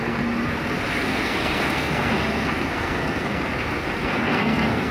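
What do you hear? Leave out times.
Caterpillar 375 L hydraulic excavator's diesel engine running steadily under load as its bucket digs and scrapes into a rock face. Several louder rushes of rock grinding and tumbling down come through.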